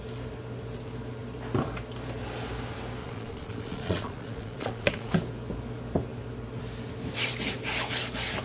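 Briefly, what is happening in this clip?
Water running from a tap onto a Lichtenberg-burned wooden board while it is scrubbed with a stiff brush to wash off the char, with the board and brush knocking against a plastic tub.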